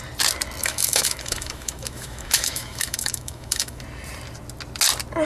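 Pokémon trading cards and foil booster-pack wrappers being handled: scattered crinkles and rustles, a few sharp ones, quieter for a moment a little past the middle.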